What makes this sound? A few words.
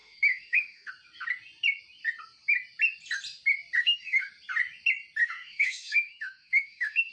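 bulbul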